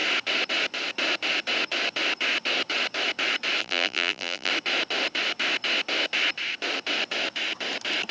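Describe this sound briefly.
Ghost box (spirit box) sweeping through radio stations.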